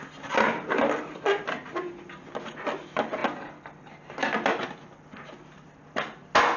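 PC case panels being handled and fitted together, making a series of knocks and clicks, the loudest about six and a half seconds in.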